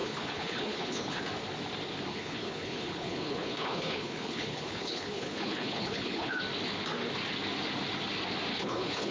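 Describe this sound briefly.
Minced beef, garlic and chillies sizzling steadily in hot beef fat in a wok.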